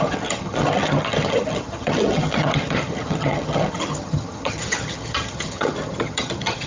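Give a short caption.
Scattered clicks and knocks of plastic engine-bay parts being handled and fitted back into place.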